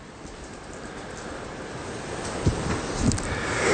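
Rustling, rumbling noise on the microphone, growing louder, with two soft thumps in the second half.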